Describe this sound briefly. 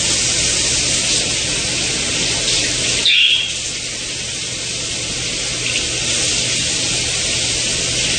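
Kitchen faucet running steadily into a stainless steel sink as hands work under the stream. Three short, sharper sounds break through.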